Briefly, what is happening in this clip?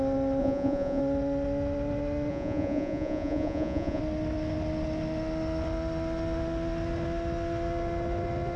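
Yamaha R6's 600cc inline-four engine running through a LeoVince full-system exhaust, pulling steadily in one gear, its pitch climbing slowly and evenly with no gear change.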